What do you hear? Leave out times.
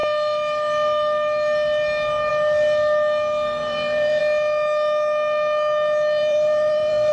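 Federal Thunderbolt 1000 outdoor warning siren sounding a steady single-pitched wail at full speed, its loudness swelling and dipping slightly as the rotating horn sweeps around.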